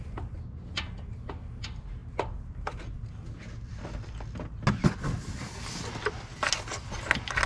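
Irregular metallic clicks and clinks of a ratchet and long socket extension being worked on a spark plug deep in the engine bay, coming faster near the end, over a steady low rumble.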